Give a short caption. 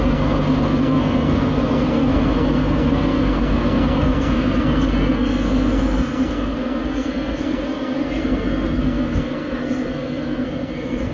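Class 91 electric locomotive departing, propelling its coaches away: a steady electric drone with a deep rumble underneath.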